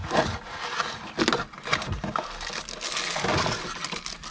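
Plastic packaging being handled: crinkling and rustling as a shiny nylon drawstring pouch and then a small clear plastic bag are turned over in the hands, uneven and stop-start with a few clicks.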